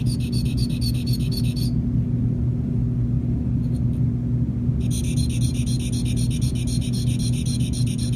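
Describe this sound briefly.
Flat sharpening stone rubbed rapidly up and down against the cutting edge of a 204S posterior sickle scaler.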